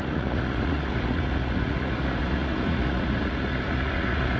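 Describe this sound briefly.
Motorcycle riding at speed on a highway: steady engine and wind rush on the microphone.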